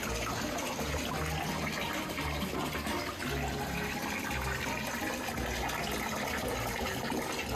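Water splashing and sloshing in a shallow tub as Asian small-clawed otters swim, dive and scramble about in it, a steady busy wash of water.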